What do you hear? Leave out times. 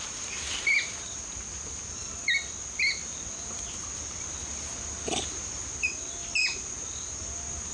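Forest ambience: a steady high-pitched insect drone.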